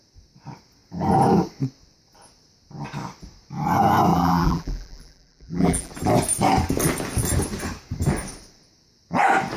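A young dog barking and growling in several short outbursts as it plays at a balloon, the loudest near the end, with scuffling between.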